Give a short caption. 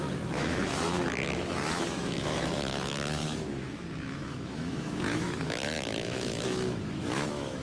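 Several motocross bikes racing, their engines revving up and dropping off again and again as the riders accelerate and shift, the sounds of different bikes overlapping.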